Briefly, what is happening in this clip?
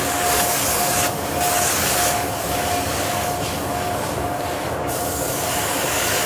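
Airbrush spraying paint in several short hissing bursts onto a fishing-lure body, over a steady machine hum with a constant faint whine.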